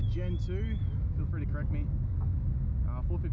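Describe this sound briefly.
A car engine idling steadily close by, a deep even rumble, with people talking in the background.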